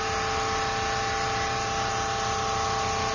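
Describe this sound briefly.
A large DJ sound system playing very loud and distorted: a steady held tone, like a horn, over a pulsing bass beat.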